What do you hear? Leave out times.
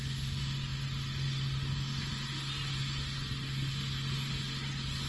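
Diesel engine of a Tata 3718 tipper truck running as the loaded 14-wheeler crawls over rough dirt ground, a steady low drone with no change in pitch.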